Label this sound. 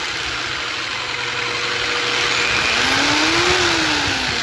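jigsaw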